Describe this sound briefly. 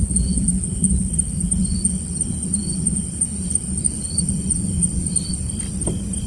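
Night insects.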